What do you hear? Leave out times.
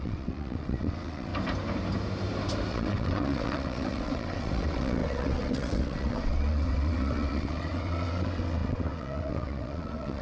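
Diesel engines of heavy earthmoving machinery running, with frequent metallic clanks and rattles.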